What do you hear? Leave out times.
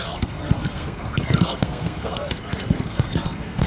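Footballs being kicked and passed by several players on grass, a dense run of irregular, overlapping thuds.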